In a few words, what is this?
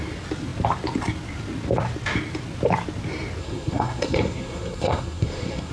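swallowing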